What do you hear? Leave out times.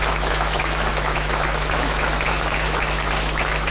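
Audience applauding after an orchestra piece.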